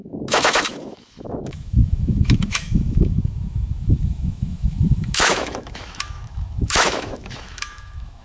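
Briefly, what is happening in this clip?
Sten submachine gun firing 9mm in full auto.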